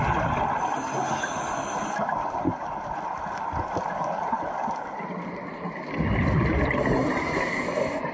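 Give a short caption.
Underwater sound of a scuba diver breathing through a regulator: a steady watery hiss.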